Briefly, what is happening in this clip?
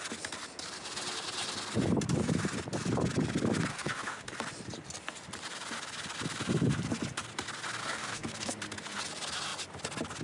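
Stiff bristle brush scrubbing foaming upholstery cleaner into contoured plastic car door trim: a continuous scratchy rubbing.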